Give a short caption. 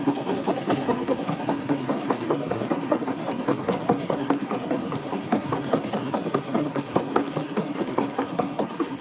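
Udon noodle-cutting machine running with a fast, regular mechanical clatter as it slices rolled dough into noodles.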